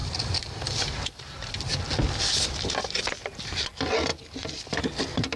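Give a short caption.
Irregular small clicks, knocks and scraping as a manual gear shift lever is pressed down and twisted into its retainer in the floor of a 1992 Toyota pickup, a hard fit that takes a lot of effort. A sleeve rustles against the microphone throughout.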